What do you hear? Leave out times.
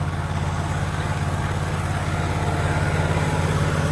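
Generac Ultra Source 15,000-watt portable generator's engine running steadily at a constant speed.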